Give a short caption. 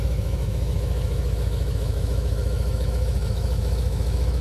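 A car engine running steadily with a deep, low rumble, its low note shifting a couple of times along the way.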